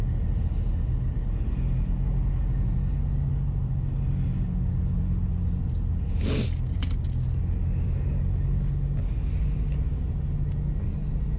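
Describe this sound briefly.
Steady low rumble of an idling engine, with scattered small metallic clicks and clinks of crimping pliers and wire connectors being handled.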